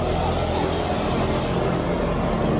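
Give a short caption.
A motor vehicle's engine running close by on the street, a steady low hum.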